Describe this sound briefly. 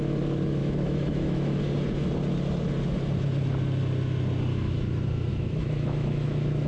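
Yamaha sport motorcycle's engine running at a steady cruising speed, heard from the rider's seat with wind rushing over the microphone.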